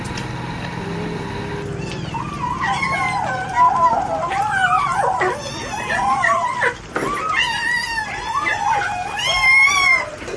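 A cat yowling in a run of long, wavering, rising and falling cries, starting about two seconds in, over the fish it is eating: the growling yowl typical of a cat guarding its food.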